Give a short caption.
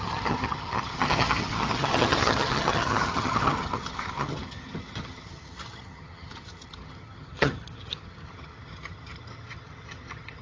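Heavy car-carrier truck's engine idling steadily.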